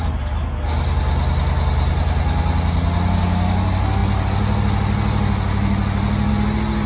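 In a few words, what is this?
truck engine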